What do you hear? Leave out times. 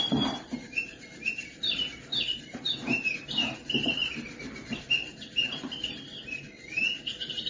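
Small birds chirping, a rapid run of short high chirps and quick up-and-down glides, with a few thumps among them.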